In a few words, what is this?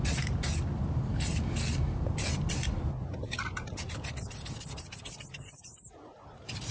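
spray can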